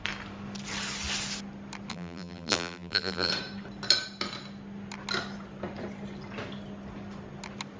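Ice cubes dropped one by one into a tall drinking glass, giving a run of sharp glass clinks, followed near the end by milk poured over the ice. A steady low hum runs underneath.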